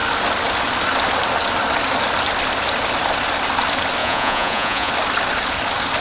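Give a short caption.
Shallow creek running over stones, a steady babble of water from a small riffle.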